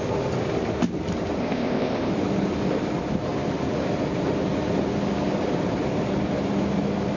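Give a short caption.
Traction elevator car running through its shaft: a steady rumble with a low hum and a few light clicks and knocks.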